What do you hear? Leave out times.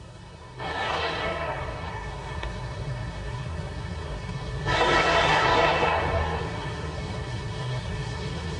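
Approaching Norfolk Southern diesel freight locomotive sounding its multi-chime air horn in four blasts, the third short and the last held longest: the long-long-short-long pattern blown for a grade crossing.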